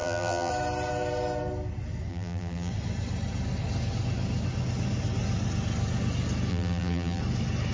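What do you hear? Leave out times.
Diesel freight locomotive's multi-tone chord horn blowing for a grade crossing.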